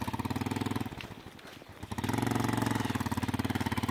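Motorcycle engine running as it rides slowly over a muddy track. It eases off for about a second, then picks up again about two seconds in.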